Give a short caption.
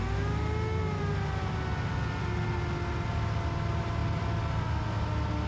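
Massey Ferguson tractor diesel engine at full throttle under heavy load, pulling against another tractor.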